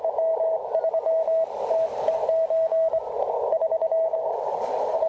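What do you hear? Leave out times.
Morse code (CW) signal heard through a Yaesu FT-817 HF transceiver on the 30-metre band: a keyed tone of steady pitch in dots and dashes over band hiss narrowed by the CW filter.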